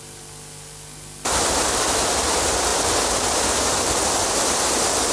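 A faint steady electrical hum. About one and a half seconds in, a loud, steady rushing noise cuts in suddenly and holds even.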